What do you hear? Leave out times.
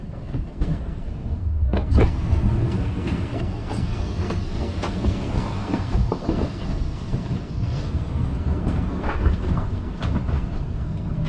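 Passenger railcar's steady low rumble, with frequent short knocks and clunks scattered through it.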